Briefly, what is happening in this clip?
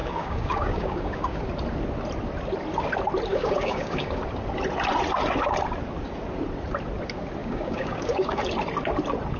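Calm Mediterranean sea lapping and trickling among shoreline rocks, with a steady wash broken by small surges of gurgling water.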